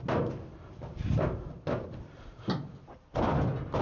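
Stainless steel sheet being pressed and shifted into place on a steel table frame: a few separate knocks and thuds, then a longer rattle near the end.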